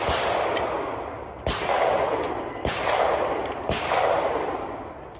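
Pistol shots fired about a second apart, four in all, each followed by a long rolling echo; the echo dies away near the end.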